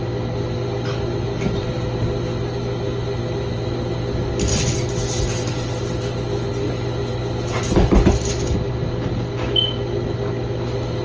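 Steady electrical hum with household handling noises: a brief rustle about four seconds in, then a quick cluster of knocks and thumps a few seconds later, the loudest moment, and a short high squeak soon after.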